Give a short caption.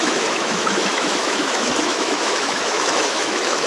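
Shallow freestone stream rushing steadily over a rocky riffle, an even hiss of running water.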